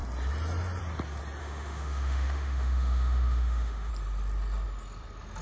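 Snow loader's engine running with a low, steady rumble and a faint steady whine above it. The rumble swells around the middle and eases off near the end.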